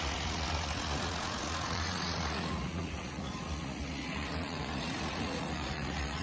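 Steady construction-site noise: heavy machinery engines running with a continuous low rumble, mixed with street traffic.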